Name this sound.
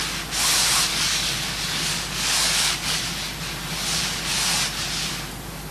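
fire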